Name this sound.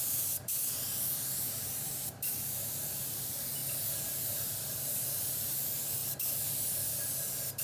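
spray gun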